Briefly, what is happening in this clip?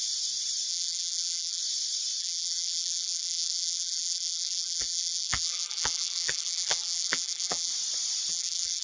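A steady, high insect chorus runs throughout.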